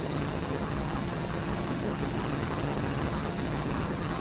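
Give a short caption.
Rain-swollen river rushing through a channel in brown whitewater: a loud, steady rush of water.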